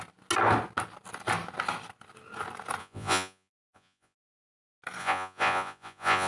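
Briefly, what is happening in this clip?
A cardboard product box being cut and pried open with a metal blade: irregular bursts of scraping, tearing and rustling of cardboard and tape.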